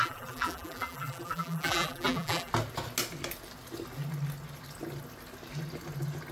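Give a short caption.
Garden egg stew in palm oil bubbling and squelching in a steel pot, wet and irregular.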